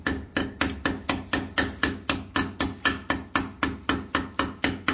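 Small hammer tapping a new 6202 ball bearing into its seat in a water pump motor's metal end cover: light, even taps at about four a second, pressing the bearing home.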